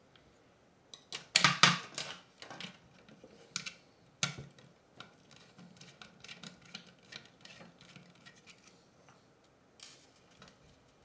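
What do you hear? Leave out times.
Hard plastic parts of a PO-80 Record Factory kit clicking, tapping and knocking as they are handled, fitted together and screwed in place. The clicks come irregularly, with several louder clattering clusters along the way.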